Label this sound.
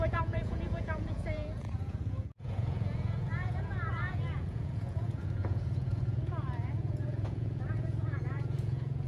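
motorbike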